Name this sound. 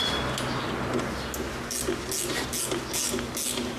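ratchet wrench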